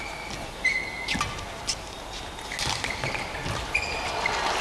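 Badminton rally: sharp racket strikes on the shuttlecock, two of them about a second and a half apart, and short high squeaks of court shoes on the mat, three times, over steady hall noise.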